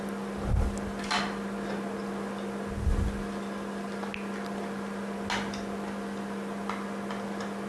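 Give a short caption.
Steady machine hum of phone-repair workshop equipment, with scattered light clicks and low knocks from a phone screen and a metal alignment mold being handled.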